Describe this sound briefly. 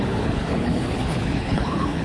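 St. Louis Car Company R42 subway train accelerating away from the platform: steady rumble of wheels on the rails with a faint rising whine from the traction motors and a few sharp clicks.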